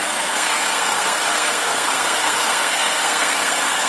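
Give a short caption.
Recovery truck's diesel engine running steadily, powering the crane as it hoists a wrecked car onto the flatbed.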